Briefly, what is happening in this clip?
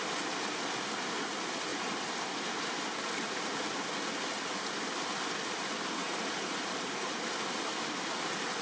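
White-water mountain stream rushing over rocks.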